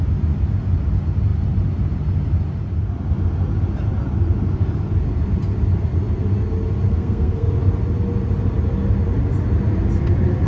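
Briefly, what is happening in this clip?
Boeing 787-9's jet engines heard from inside the cabin, spooling up to takeoff thrust.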